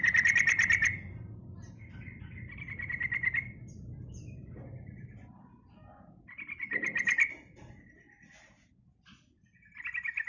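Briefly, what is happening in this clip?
Yellow-vented bulbul singing.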